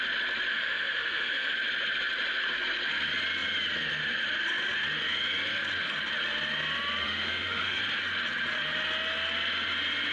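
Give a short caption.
Honda CB750K motorcycle's air-cooled inline-four engine running on the move, under a steady rush of wind and road noise.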